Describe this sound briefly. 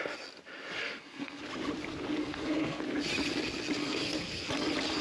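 Yeti SB150 mountain bike riding down a dirt trail.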